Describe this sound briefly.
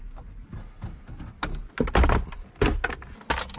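Hard plastic car interior trim and a wiring harness being handled and pushed into place in the centre console. Irregular clicks, knocks and rattles.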